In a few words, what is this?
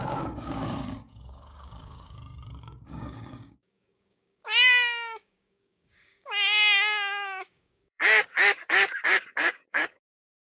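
duck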